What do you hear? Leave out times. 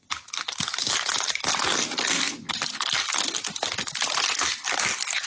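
Wrapper of a 2022 Bowman Draft baseball card pack crinkling and crackling as it is handled and opened by hand.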